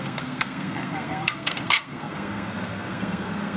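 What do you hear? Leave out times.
Food sizzling steadily, with a few sharp clinks and knocks of metal utensils.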